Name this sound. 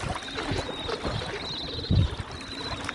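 water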